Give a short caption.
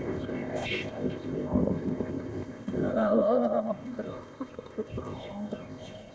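Motorcycle running along a road, a steady engine hum with rushing wind and road noise.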